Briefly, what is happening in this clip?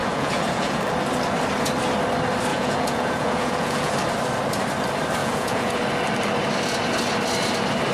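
Ride noise inside a 2002 Blue Bird CS transit bus under way: its Cummins ISC diesel engine running steadily, with road noise and occasional clicks and rattles from the cabin.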